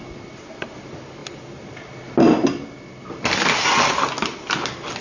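A glass set down on a wooden tabletop with one sharp knock about two seconds in, followed by a couple of seconds of light clinking and rustling as things are handled.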